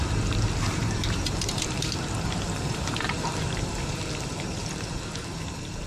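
Pork bacon sizzling in a small frying pan, an even hiss with scattered pops of spitting fat, gradually fading out.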